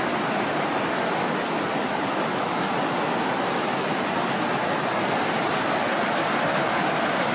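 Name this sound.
river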